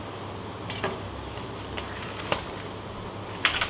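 Plastic cling film over a mushroom punnet being slit with a kitchen knife and peeled back: a few scattered light ticks and crinkles, with a small cluster near the end.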